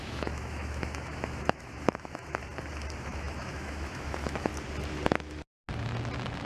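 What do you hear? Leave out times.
Steady rain falling, a continuous hiss with many separate drops ticking close by.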